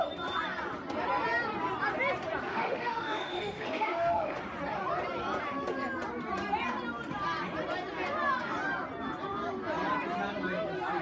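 Crowd chatter of many children's voices talking and calling out at once, with no single voice standing out, and a few short clicks.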